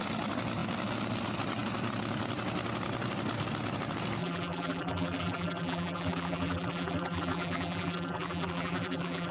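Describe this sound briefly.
Top Fuel dragster's supercharged nitromethane-burning V8 running at a steady idle, a loud, unchanging drone with no revving.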